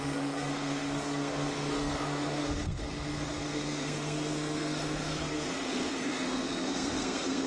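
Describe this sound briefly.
Boeing 737 airliner's jet engines running loud and steady on the runway.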